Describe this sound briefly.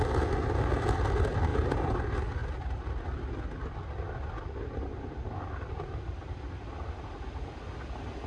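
Atlas V rocket launch noise at close range.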